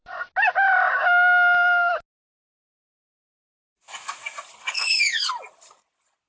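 A rooster crowing once: a few rising notes run into one long held note. About four seconds in, a second, high call slides steeply down in pitch.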